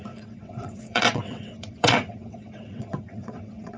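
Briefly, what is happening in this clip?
Small handling sounds at a fly-tying vise: faint rustling as fingers work the fly.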